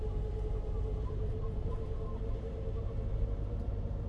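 MCW Metrobus double-decker under way, heard from inside the passenger saloon: a deep engine rumble with a steady whine that slowly rises in pitch as the bus gathers speed.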